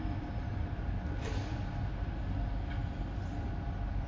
Soundscapes > Urban
amb city suburb activities kengwai cct
Atmosphere of Saint-Ouen, in the Paris region near a postal sorting center. Recorded with a Zoom H1n and two Earsight Standard microphones (Immersive Soundscapes), low-cut at 80 Hz. 11/08/2025 – 9:00 AM
Ambiant, City, Ambiance, Urban, Paris